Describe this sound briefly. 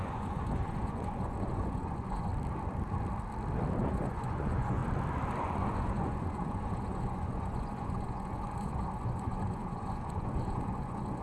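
City bike rolling along a paved bike lane, picked up by a handlebar-mounted action camera: steady tyre and road rumble with wind on the microphone and rattle from the bike.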